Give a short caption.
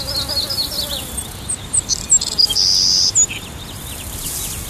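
High-pitched animal calls: a quick run of short chirps.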